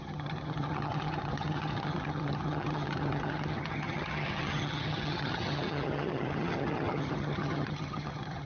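A timber-frame house burning after being set alight by a lava flow: the fire makes a steady rushing noise with faint scattered crackles.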